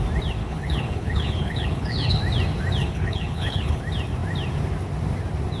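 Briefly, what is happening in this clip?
Canada goose goslings peeping.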